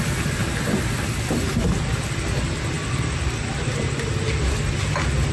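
Sinigang broth simmering in a stainless steel pot on a gas stove, a steady low rumble, as a wooden ladle stirs through it with a couple of light knocks.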